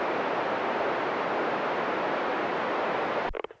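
Amateur FM radio receiver hiss: steady static that starts abruptly when the ISS station's transmission ends and the receiver is left on an empty channel. A thump near the end cuts it off, and a voice starts.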